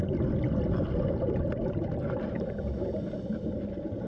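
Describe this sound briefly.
Scuba breathing heard underwater.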